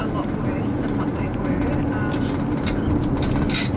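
Steady road and engine noise of a Honda car heard from inside the cabin while driving, a low continuous rumble.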